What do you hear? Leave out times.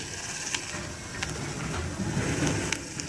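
Greenmax N-gauge Kintetsu 12410 series four-car model train running past on banked TOMIX track: a steady low rumble of wheels and motor with scattered sharp clicks from the wheels on the rails.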